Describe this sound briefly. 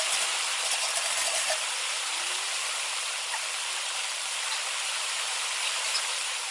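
A steady hiss.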